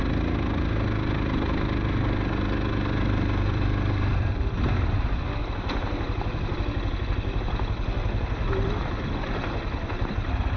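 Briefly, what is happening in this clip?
Motorcycle engine running under way on a rough, rocky road.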